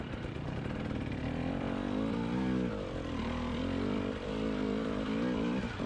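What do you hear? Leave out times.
Husqvarna TE 300i two-stroke enduro motorcycle engine revving up and down continually as it is ridden over rough, rocky single track.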